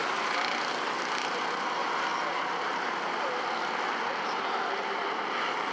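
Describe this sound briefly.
A field of Bomber-class stock cars racing past together, their engines merging into one continuous, steady drone.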